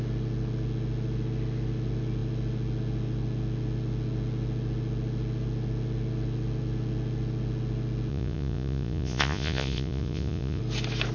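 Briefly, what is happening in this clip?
Steady low electrical hum, with short rustles of paper as manual pages are turned.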